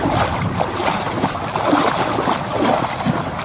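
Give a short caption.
Shallow water splashing and sloshing in irregular swishes as feet churn the sandy bottom while wading.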